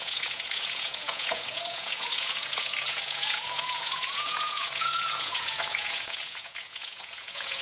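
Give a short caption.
Hot oil sizzling and crackling steadily as two whole scored fish shallow-fry in a wok.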